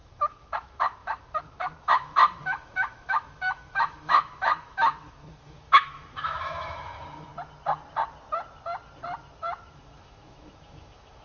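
Wild turkey yelping: a long run of sharp yelps, about three a second, then a single loud note and a brief rough rattling burst, then a second shorter run of yelps that stops about nine and a half seconds in.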